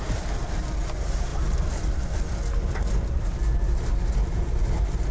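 Strong wind close to a tornado buffeting the vehicle and microphone: a loud, deep, rough rumble that swells during the first second and then holds steady.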